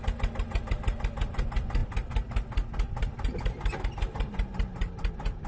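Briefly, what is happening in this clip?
Tractor engine running steadily at idle with a fast, even putt-putt beat.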